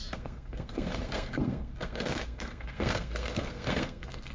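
Plastic snack wrappers crinkling and rustling as hands rummage through a box of packaged snacks, with irregular sharper crackles.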